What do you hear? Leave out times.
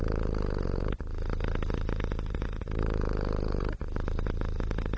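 A domestic cat purring steadily.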